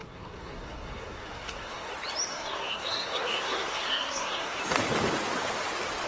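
Creek water running over rocks, with birds chirping about one and a half to three and a half seconds in and a brief louder burst of noise about four and a half seconds in.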